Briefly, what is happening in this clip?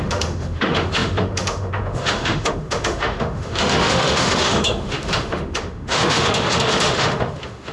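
Irregular knocking and clattering with bursts of scraping noise.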